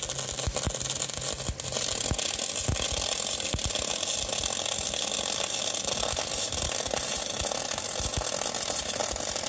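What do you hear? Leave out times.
Semi-automatic gas-shielded (MAG) welding arc laying a fillet weld bead, a steady dense crackle and sizzle.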